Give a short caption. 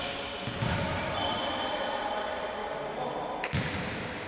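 Futsal ball being kicked and struck on an indoor court.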